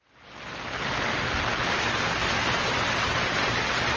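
A steady rush of hiss like rain, fading in over about the first second and holding level.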